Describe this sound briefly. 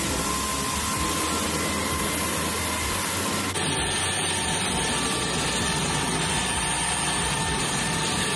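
GOLDFIST carpet washing machine running.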